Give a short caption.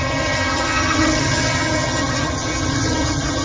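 Coast Guard helicopter running close by: a steady rush of rotor and engine noise with a whine of several steady tones on top.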